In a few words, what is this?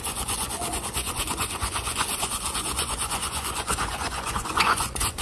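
rubbing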